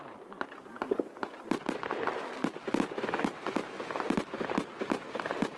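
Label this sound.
fireworks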